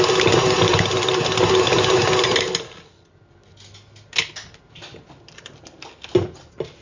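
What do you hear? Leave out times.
Electric stand mixer running steadily, kneading bread dough with its dough hook.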